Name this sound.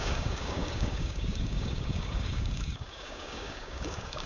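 waves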